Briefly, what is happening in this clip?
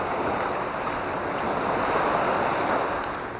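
Small waves washing onto a sandy beach, with wind buffeting the microphone.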